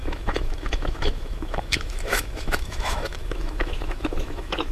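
Close-miked eating: chewing and wet mouth clicks and smacks from chewing a saucy, chewy bite. They come irregularly, several a second, over a steady low hum.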